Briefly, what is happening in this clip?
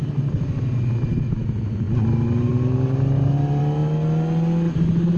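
Superbike engine heard from onboard on a race track: the engine note falls as the bike slows for a bend.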